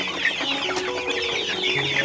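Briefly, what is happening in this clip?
A flock of six-week-old Dominant CZ crossbred pullets peeping and chirping continuously, many birds at once in a dense high-pitched chatter.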